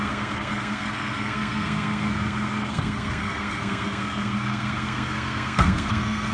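Big truck's engine running with a steady low hum. A sudden thump comes near the end.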